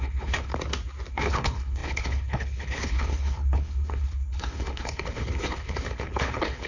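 Paper banknotes rustling and flicking as they are counted by hand and pushed into a clear vinyl pocket of a cash-envelope binder, with short crinkles and taps throughout and a few sharper snaps, the loudest about six and a half seconds in.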